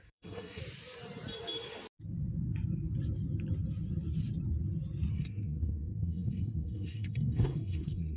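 Steady low rumble of a car driving along a road, heard from inside the cabin. It starts after a sudden cut about two seconds in; before that there is a short, fainter stretch of other noise.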